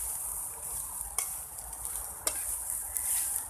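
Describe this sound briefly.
Eggs frying in a metal pan over a wood fire, sizzling steadily.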